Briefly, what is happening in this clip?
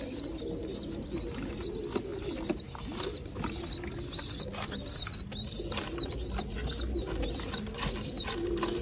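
Pigeon squabs begging to be fed: a continuous run of high, repeated squeaks with wing flapping. Adult pigeons coo low underneath.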